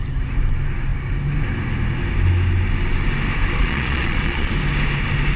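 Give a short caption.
Steady wind and road noise from a camera mounted on the outside of a moving pickup truck, with a low rumble of the truck and its tyres on the wet road.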